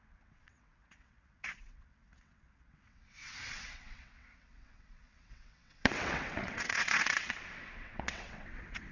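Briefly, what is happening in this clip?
New Year's fireworks and firecrackers going off around town: scattered sharp bangs and a brief swell of hiss.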